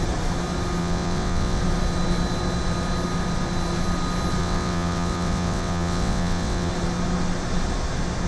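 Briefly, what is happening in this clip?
Cabin of a Scania battery-electric bus under way: steady road and running noise with a low, steady hum.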